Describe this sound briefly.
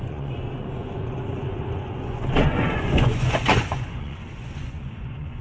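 Dashcam recording inside a moving car in traffic: steady road and engine noise.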